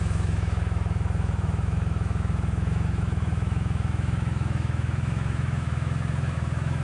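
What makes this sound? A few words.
motorcycle engine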